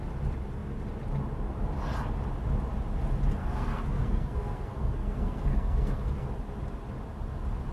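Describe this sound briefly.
A car driving through city traffic: a steady low rumble of engine and road noise.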